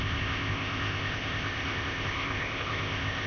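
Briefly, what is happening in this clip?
Suzuki King Quad 750 ATV's single-cylinder four-stroke engine running at a steady, unchanging speed, with a few short knocks.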